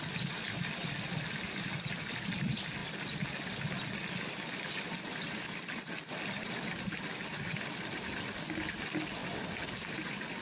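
Steady outdoor background hiss, with a few faint, very high chirps about five and a half seconds in.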